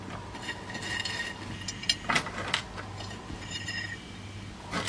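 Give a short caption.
Kitchenware clinking and knocking: a run of light clicks and short ringing clinks.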